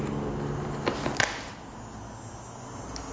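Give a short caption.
Staples being pried and pulled out of an ATV seat's plastic base with pliers.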